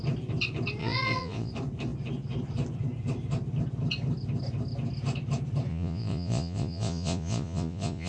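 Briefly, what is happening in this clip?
Coloured pencil scratching back and forth on paper in quick, even strokes over a steady low hum.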